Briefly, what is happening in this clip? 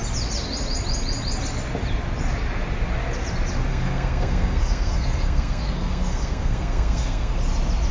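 Birds chirping in short runs of high, falling notes over a steady low background noise.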